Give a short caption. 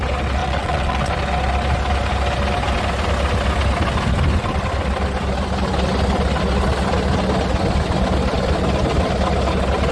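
Scania truck diesel engine idling steadily, with a low, even hum.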